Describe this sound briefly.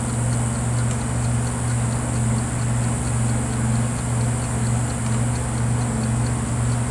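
Steady low hum with a high hiss above it, running unchanged throughout.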